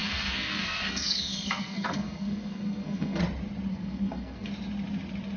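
Automated battery-lid sealing machine at work: a loud hiss of compressed air that ends in a falling whistle, then a few sharp clunks from the press and conveyor, over a steady machine hum. A fainter hiss starts near the end.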